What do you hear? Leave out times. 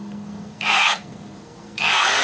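Cordless hammer drill with a large masonry bit marked 12 boring into a concrete block.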